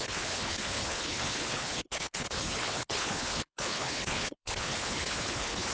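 Television static: a steady white-noise hiss, broken several times by brief, sudden drops to silence.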